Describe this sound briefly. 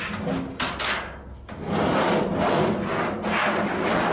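Kenmore 90 Series dryer drum being slid forward out of its sheet-metal cabinet: long scraping and rubbing of the drum and its felt seal against the cabinet.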